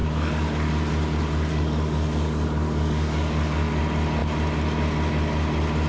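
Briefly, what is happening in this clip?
Small petrol engine running steadily at constant speed.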